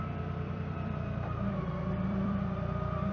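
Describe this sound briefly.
2010 Dodge Ram 5500's 6.7-litre inline-six turbo diesel running steadily with the PTO driving the hydraulic pump for the Terex Hi-Ranger bucket boom. A steady hum with a whine over it that sags in pitch a few times, each time briefly, as the boom is worked.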